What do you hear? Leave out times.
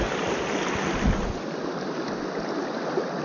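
Mountain stream running over a shallow rocky riffle: a steady rush of water.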